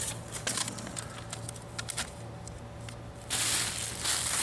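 Cardboard box and packing being handled: a few light clicks and scrapes, then about a second of loud rustling near the end.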